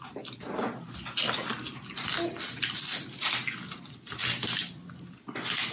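Close-up wet eating sounds of sauce-covered snow crab: ongoing slurping and chewing, with four louder wet smacks spaced about a second and a half apart.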